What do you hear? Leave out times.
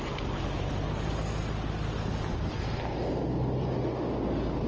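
Wind buffeting the microphone over the wash of surf breaking along the beach.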